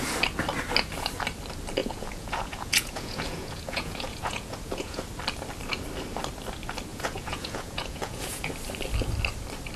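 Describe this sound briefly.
Close-up chewing and mouth sounds of a person eating rice cake and dumpling soup, broken by many sharp clicks of a spoon against a glass bowl.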